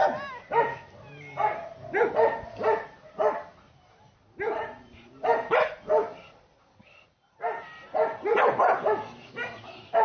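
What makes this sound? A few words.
dog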